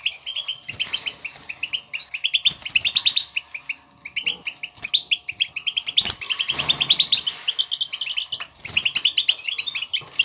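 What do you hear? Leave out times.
European goldfinch chatter: a fast, continuous run of short, high twittering notes.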